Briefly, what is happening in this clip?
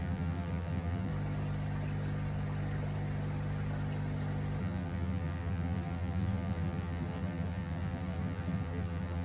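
Aquarium air pump humming steadily, with air bubbling in the tank water.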